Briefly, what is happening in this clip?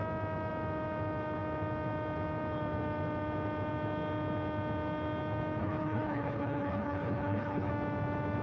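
An RC flying wing's pusher propeller and motor in flight, heard from on board: a steady whine with many overtones.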